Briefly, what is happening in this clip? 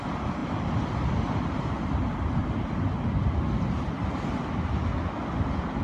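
Sea surf washing over black volcanic rocks on the shore, a steady rush of breaking waves, with wind on the microphone adding a flickering low rumble.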